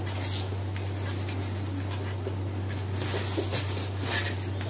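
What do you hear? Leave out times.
Close-miked chewing and mouth sounds of pizza being eaten, with scattered small clicks and crackles over a steady low hum.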